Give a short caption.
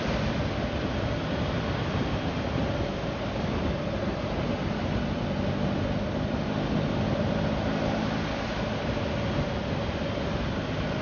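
Steady drone of a vehicle in motion: a constant engine hum under an even rushing noise, with only small changes in level.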